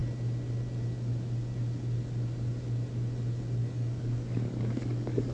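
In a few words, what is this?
background hum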